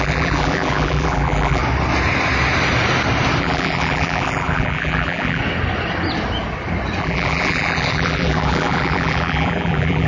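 A diesel-hauled passenger train pulling away down the line: a steady low rumble of the locomotive and wheels on the rails, with a low engine hum throughout and a few slow swells of hiss.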